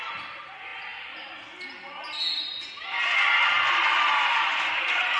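Basketball game sound in a gym: a ball bouncing on the hardwood court, with voices in the hall, growing louder about two and a half seconds in.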